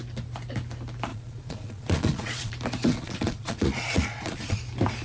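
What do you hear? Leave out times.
Bare feet and hands thumping and slapping on a floor mat during a gymnastics walkover.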